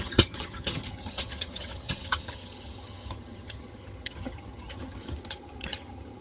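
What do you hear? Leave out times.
Handling clatter at a workbench.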